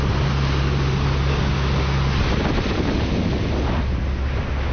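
A trawler's Cummins 6BT diesel running at cruising speed with a steady low drone, under wind buffeting the microphone and the rush of the wake and bow wave. The drone's tone shifts slightly about halfway through.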